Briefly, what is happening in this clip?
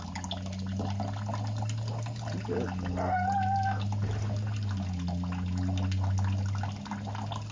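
Tap water running and splashing into a stainless-steel sink, with a steady low hum.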